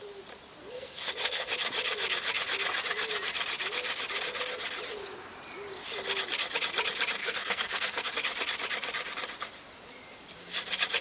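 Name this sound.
hand drill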